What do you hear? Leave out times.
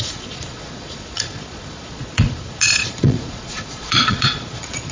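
Scattered small metallic clicks and clinks as a Kwikset SmartKey lock cylinder is taken apart with a hook tool.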